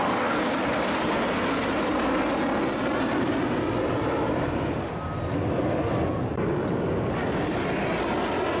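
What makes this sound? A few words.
jet aircraft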